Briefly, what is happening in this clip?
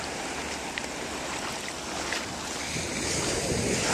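Shallow surf washing in over sand, a steady rushing wash with wind on the microphone.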